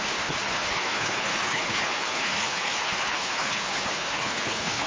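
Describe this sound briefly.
Heavy downpour: rain falling steadily in an even hiss.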